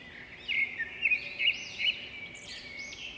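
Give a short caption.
Birdsong.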